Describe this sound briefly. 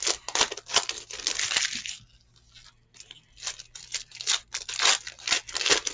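Foil wrappers of trading-card packs crinkling and tearing as they are ripped open by hand. The rustling comes in several bursts.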